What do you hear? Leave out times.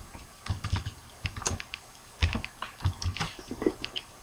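Typing on a computer keyboard: a faint run of irregularly spaced keystrokes.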